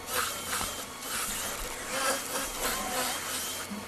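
Cordless drill with a long bit boring through stacked timber beams, heard as a faint buzzing whir.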